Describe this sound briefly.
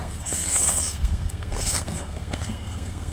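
Close-up eating sounds: chewing, wet mouth clicks and a few short hissy bursts as rice and chicken curry are eaten by hand off a banana leaf, over a steady low hum.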